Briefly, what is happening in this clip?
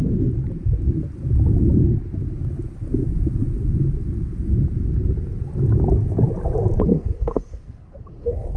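Water sloshing and gurgling, heard muffled through a submerged action camera's waterproof housing as it moves underwater.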